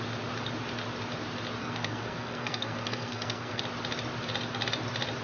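Light, irregular ticking from a slitting saw on a milling machine arbor being turned slowly by hand, over a low steady electrical hum.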